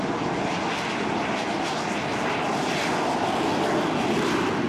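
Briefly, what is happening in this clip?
Lockheed F-117 Nighthawk's two non-afterburning General Electric F404 turbofans at takeoff power during the takeoff roll.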